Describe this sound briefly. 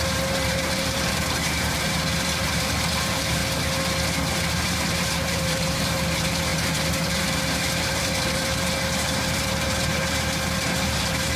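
Tractor engine running steadily while driving a GIAMPI STAR 1800 Plus tractor-mounted nut harvester, whose hydraulic side brush spins to sweep fallen nuts from under the trees. An even mechanical hum with a constant tone, unchanged throughout.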